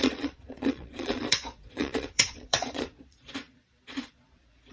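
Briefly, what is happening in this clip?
Close-up chewing and crunching of food in the mouth.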